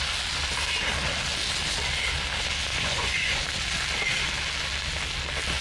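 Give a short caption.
Whole shrimp sizzling in a black steel pan over an open wood fire.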